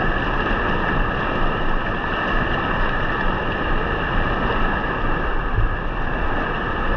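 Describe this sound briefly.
Whitewater rapid on the Colorado River rushing steadily, a continuous wash of churning water.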